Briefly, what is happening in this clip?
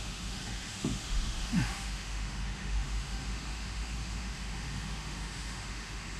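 Steady low rumble of an idling vehicle engine.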